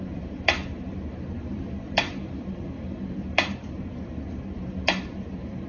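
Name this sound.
metronome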